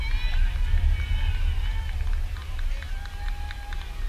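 Wind rumbling on the microphone, with distant voices calling out, clearest in the first couple of seconds.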